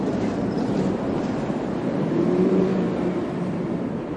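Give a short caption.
A car's engine running.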